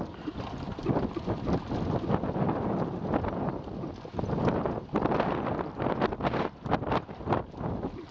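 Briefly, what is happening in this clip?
Wind buffeting the microphone on a moving horse-drawn cart, with the cart's irregular rattling and knocking as it jolts along a dirt track.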